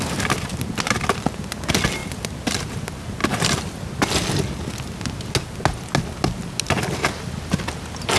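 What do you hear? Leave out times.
A wooden stick raking and poking through a campfire's burning logs and embers: scraping, shuffling and wood knocks.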